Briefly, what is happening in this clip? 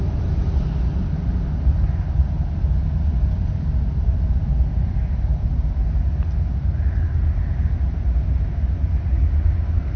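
A steady, low rumbling drone from the night sky, which the person who recorded it likens to a jet hovering around the house.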